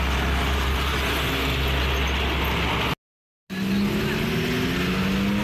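Busy road traffic: the deep, steady engine rumble of a heavy diesel truck and a bus pulling away. The sound cuts out briefly about two and a half seconds in, then an engine accelerates with a rising note as a motorbike and cars pass.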